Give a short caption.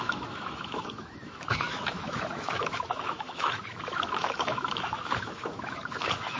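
Kayak being paddled on calm water: paddle blades dipping and dripping, with water splashing and lapping against the plastic hull in a steady, irregular patter.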